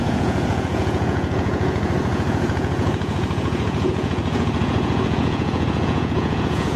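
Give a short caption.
Paddy thresher driven by a small engine, running steadily under load as rice stalks are fed into its threshing drum, the engine hum mixed with the dense rattle of grain being beaten from the stalks.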